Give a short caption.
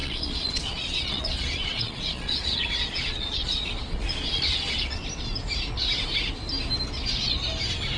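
Small birds chirping and twittering without a break, several at once, with short high whistled notes among the chirps.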